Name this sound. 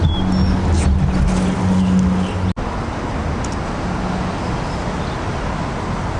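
background noise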